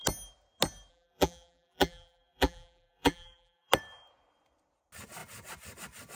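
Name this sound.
hand saw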